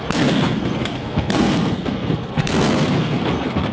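Chaotic field audio of a street clash: repeated bangs of police crowd-control weapons (tear-gas and stun-grenade blasts) over a loud noisy din. The sound changes abruptly about every second as the footage cuts between clips.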